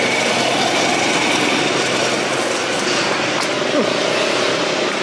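Steady hum of distant motor traffic, slowly fading, with one sharp click about three and a half seconds in and a brief falling squeak just after.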